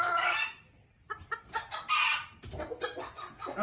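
A rooster crowing: one long held call that ends under a second in. After a short pause, chickens cluck and give short squawks.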